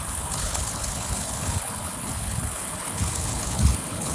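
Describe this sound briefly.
Wind buffeting a phone microphone on a moving bicycle: low, irregular rumbling gusts over a faint steady hiss.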